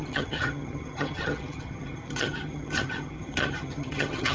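Knife slicing cucumber on a plastic cutting board: light, irregular taps of the blade striking the board, about two a second.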